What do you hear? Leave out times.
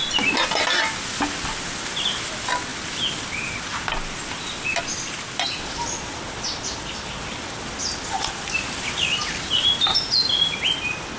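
Scattered clinks and knocks of a metal hurricane oil lantern being handled and lit.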